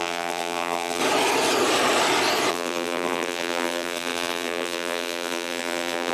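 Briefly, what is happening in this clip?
Propane roofing torch burning steadily as its flame heats torch-on bitumen roofing felt, a continuous rush of flame with no breaks.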